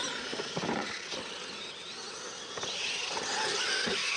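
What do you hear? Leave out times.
Radio-controlled monster trucks racing across a dirt track, their motors revving and tyres churning the dirt, with a few sharp thumps as the trucks land off the ramps.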